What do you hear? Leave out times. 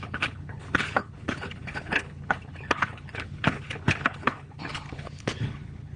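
Irregular metal clicks, clinks and knocks of hand work on a motorcycle's rear suspension and its lifting gear.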